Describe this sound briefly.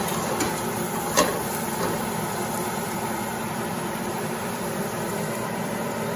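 Ginger, garlic and green chili paste sizzling in hot oil with mustard seeds in a nonstick pot, stirred now and then, over a steady mechanical hum.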